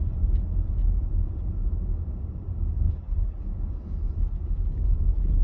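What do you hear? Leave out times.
Steady low rumble of a moving car heard from inside the cabin: engine and tyre noise on the road, loudest in the deep bass.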